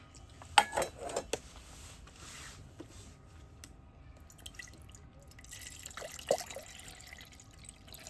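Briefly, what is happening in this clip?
Several light clinks and taps of small hard objects being handled.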